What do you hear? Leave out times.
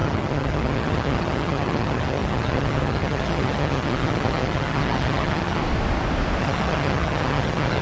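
Steady rush of water from the waterfall and the fast river below it.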